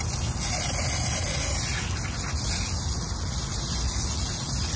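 IK pump-sprayer foamer spraying wheel-cleaner foam through its wand nozzle onto a car wheel: a steady hiss that starts just after the opening moment.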